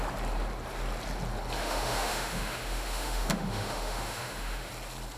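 Seawater splashing and slapping against a boat's hull as a great white shark thrashes at the surface, over a steady low rumble. The splashing swells about a third of the way in, and there is one sharp knock a little past halfway.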